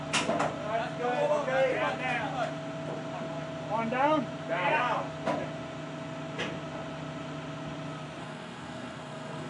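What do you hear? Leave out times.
Steady hum of running machinery holding one unchanging pitch.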